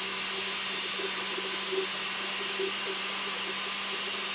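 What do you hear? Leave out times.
NutriBullet personal blender motor running steadily at a constant pitch, blending a smoothie.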